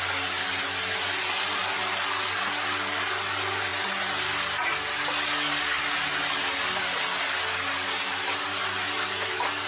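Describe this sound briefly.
Food sizzling steadily in a hot frying pan as sliced bitter melon and frozen vegetables go in on top of stir-frying pork and tofu.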